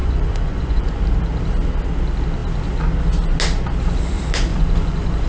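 Three sharp clicks about a second apart, over a steady low hum.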